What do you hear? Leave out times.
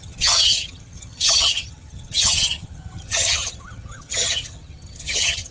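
Hand milking of a cow.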